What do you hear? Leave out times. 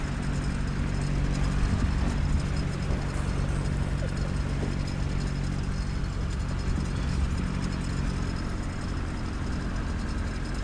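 Jeep engine running with road noise, heard from inside the cabin while driving. It is steady.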